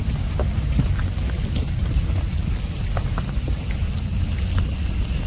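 Heavy rain falling, with scattered drops ticking close by over a steady low rumble.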